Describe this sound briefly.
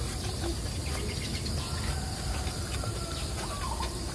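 Birds calling outdoors.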